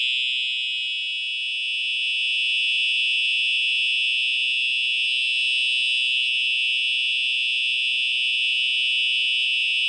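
Simplex 4901-9820 remote fire alarm horn sounding in alarm, a steady unbroken high-pitched blare, driven by the fire panel after a pull station was activated.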